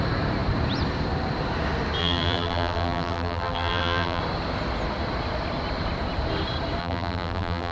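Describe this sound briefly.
Steady vehicle rumble with no distinct passing event, over a thin steady high whine, with a few faint short chirps.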